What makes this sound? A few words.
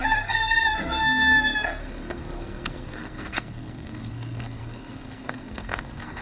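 rooster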